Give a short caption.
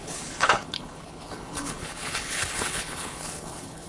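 Close-up chewing of crunchy snack food right at an earbud microphone: scattered crisp crunches and mouth clicks.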